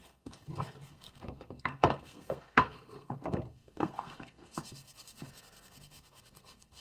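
A paintbrush scrubbing a corroded metal air pistol in a tray of soapy water to work the encrusted mud loose: wet brushing and scraping strokes, irregular at first, then a run of quicker, even strokes from about four and a half seconds in.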